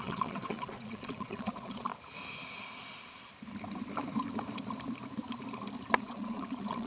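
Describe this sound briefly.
A diver's scuba regulator heard underwater.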